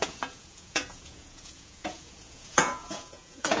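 Utensils scraping and knocking in a non-stick frying pan as sliced banana is pushed from a steel bowl and stirred into grated coconut with a wooden spatula: a handful of separate scrapes and taps, the loudest about three seconds in with a brief metallic ring.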